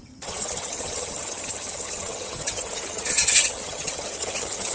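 Goat intestine gravy sizzling in a kadai as it cooks down, a steady hiss that starts abruptly about half a second in. A few short clicks come a little after the middle.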